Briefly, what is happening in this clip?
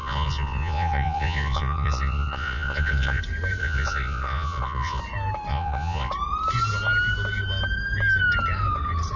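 Ambulance siren in a slow wail.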